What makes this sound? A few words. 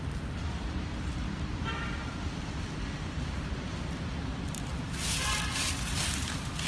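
rustling leaves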